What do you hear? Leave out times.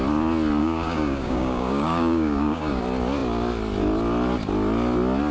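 Honda CRF250 dirt bike's single-cylinder four-stroke engine revving up and down under throttle on a climb.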